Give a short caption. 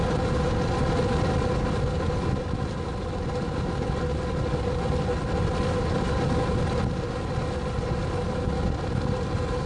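Storm wind rushing and buffeting over the microphone, with a steady droning hum underneath.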